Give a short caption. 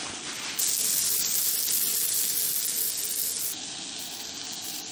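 Burger patties sizzling and frying in a cast-iron skillet on a propane camp stove, with a few sharp metal clinks of a plate and spatula against the pan.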